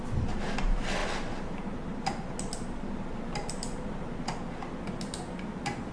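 Scattered sharp clicks at a computer, like keystrokes, starting almost two and a half seconds in, after a short rustle.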